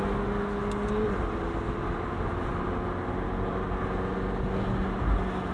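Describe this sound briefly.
McLaren 720S Spider's 4.0-litre twin-turbo V8 running at moderate revs under road and wind noise, heard from inside the car.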